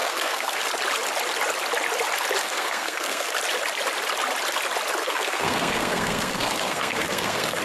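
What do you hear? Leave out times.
Shallow, clear river running over stones and gravel, a steady rushing babble.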